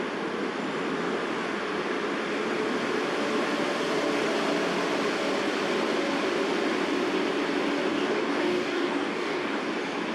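Steady rumble of distant city traffic, swelling slightly through the middle with a faint engine hum.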